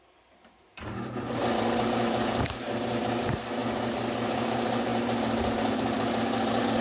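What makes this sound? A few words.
scroll saw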